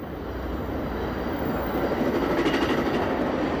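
A steady low rumble with hiss that fades in from silence and grows louder.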